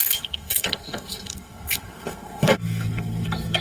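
Scissors snipping through woven thermal sleeving: several sharp snips and clicks, the loudest about two and a half seconds in. A steady low hum follows.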